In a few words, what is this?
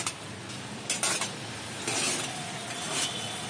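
ladle stirring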